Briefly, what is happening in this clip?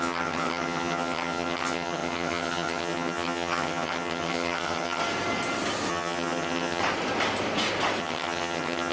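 Express passenger train's coaches rolling out over station pointwork: rapid wheel clicks over rail joints and short, high flange squeals.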